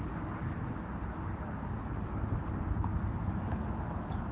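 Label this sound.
outdoor ambience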